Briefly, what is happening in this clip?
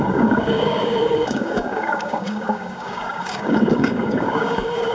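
Underwater sound of a scuba diver breathing through a regulator.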